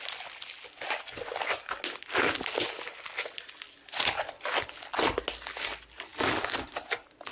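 Thick yellow slime with small beads mixed in being squeezed, folded and stretched by hand, giving a dense run of irregular sticky pops and crackles.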